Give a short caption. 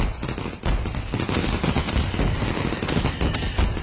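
Fireworks display: a loud, dense, unbroken barrage of bangs and crackling, with a few faint falling whistles.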